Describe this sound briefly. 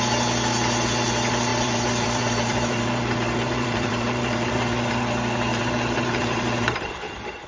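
Metal lathe running at a steady speed with a steady hum, a boring bar cutting the squish band into a Husqvarna 288 chainsaw cylinder.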